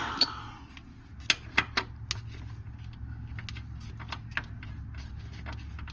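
Scattered sharp metallic clicks and taps from the rear shock absorber's mounting hardware being worked by hand, over a steady low hum.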